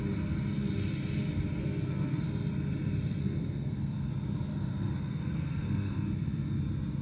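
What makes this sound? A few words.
motor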